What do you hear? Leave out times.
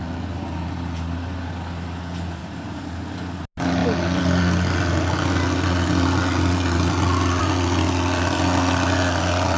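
Portable thermal fogging machine running continuously with a loud, steady, low-pitched drone while it sprays insecticide fog.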